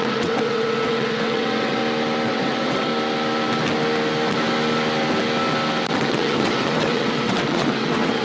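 Auto rickshaw's small engine running hard at a steady high speed while driving on the highway, with wind and road noise rushing through the open cab.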